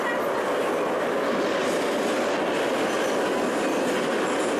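Ezh3 metro train running at speed, heard from inside the car: a steady, loud rumble of wheels and running gear.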